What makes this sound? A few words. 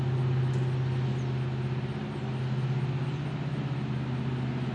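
diesel locomotive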